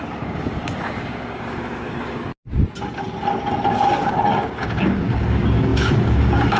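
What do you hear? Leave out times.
Mini excavator working close by: its diesel engine runs steadily, rising and falling in level as it works, with intermittent whining tones and repeated knocks and clanks as the arm and bucket move sand.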